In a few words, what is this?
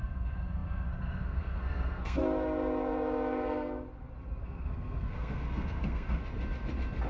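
freight train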